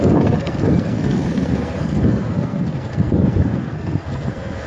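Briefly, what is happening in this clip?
Motorcycle engine running at low speed on a rough dirt track.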